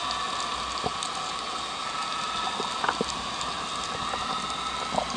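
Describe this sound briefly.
Underwater ambience heard through a diving camera's housing: a steady hiss with scattered faint clicks and crackles.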